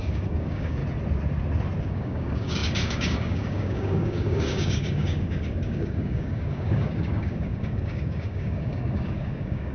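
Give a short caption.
Freight gondolas rolling past close by: a steady rumble of steel wheels on the rails, with a few brief harsh noises.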